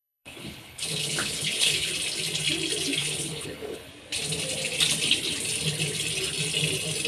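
Tap water running into a sink, splashing onto cupped hands as they scoop water to rinse. It starts about half a second in and drops away briefly around the middle before running on.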